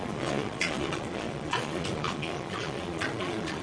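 Eating sounds of rice and chicken curry eaten by hand: soft wet chewing and lip-smacking clicks, irregular, a couple a second.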